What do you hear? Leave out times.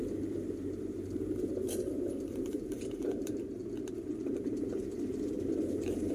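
Car driving on a paved road, heard from inside the cabin: a steady engine and tyre rumble with scattered small rattles and clicks.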